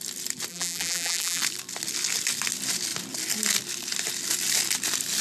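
Clear plastic bubble-wrap pouch crinkling in the hands as it is worked open, with many irregular sharp crackles.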